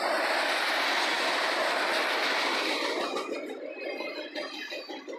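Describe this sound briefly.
Freight train of autorack cars rolling past close by: steady wheel-on-rail rumble and rattle with a clickety-clack of wheels over the rail joints.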